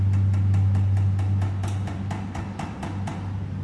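Rapid typing on a keyboard, about six key clicks a second for some three and a half seconds, then stopping shortly before the end, over a steady low hum.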